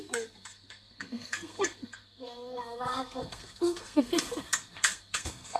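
A fork clicking irregularly against a ceramic plate as raw eggs are beaten, with young children's voices in between.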